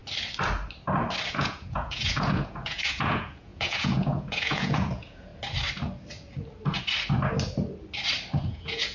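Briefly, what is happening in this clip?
Raw potato, skin on, being cut in the hand with a knife, chunks dropping into a pot: a quick, irregular series of short crisp cuts and small knocks.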